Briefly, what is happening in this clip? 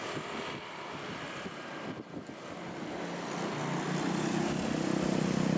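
Road traffic passing.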